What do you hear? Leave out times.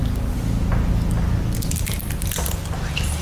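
Communion bread being handled and eaten: scattered, irregular crackling clicks over a low steady hum.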